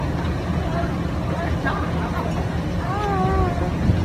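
A faint, steady low rumble, with one short, wavering, high-pitched call a little after three seconds in.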